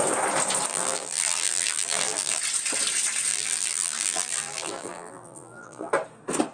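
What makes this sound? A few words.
running water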